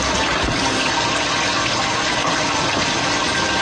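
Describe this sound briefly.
Water running from a kitchen tap into a container.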